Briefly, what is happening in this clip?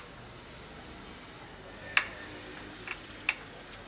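Hand tools clinking and knocking on metal under a car.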